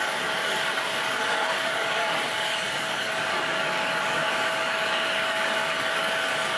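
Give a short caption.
Steady airport ambience: a constant rush of jet engine noise with a steady whine, unchanged throughout.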